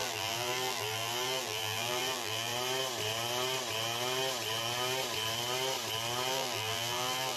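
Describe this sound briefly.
Stihl 070 two-stroke chainsaw running under load as it cuts through a palm trunk.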